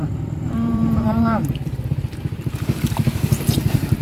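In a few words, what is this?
engine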